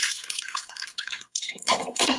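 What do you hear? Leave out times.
Water from a hand-pump tube well gushing in surges over fish pieces in a plastic basket and splashing onto the ground, four surges in all, with three sharp loud knocks between them.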